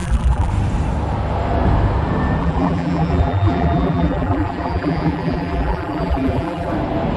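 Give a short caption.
Street traffic.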